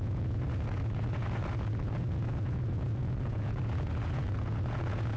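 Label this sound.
wind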